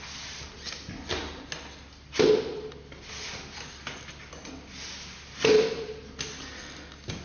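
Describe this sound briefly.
A wooden wobble board rocking and knocking down onto a foam floor mat, with light taps from aluminium crutches.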